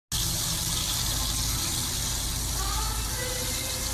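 Steady rush of water falling from an indoor wall fountain into its basin, with a deep low rumble under the hiss; it starts abruptly just after the beginning.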